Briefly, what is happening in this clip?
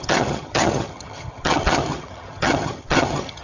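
Handgun fired rapidly.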